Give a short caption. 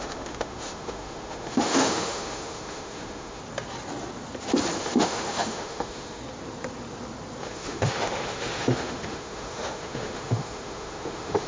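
A swarm of honeybees buzzing steadily, broken by a few sharp wooden knocks as the bee box and a bee-covered frame are handled over the open hive.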